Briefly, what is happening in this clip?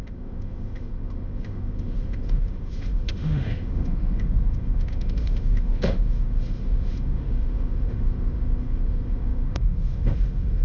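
Car driving.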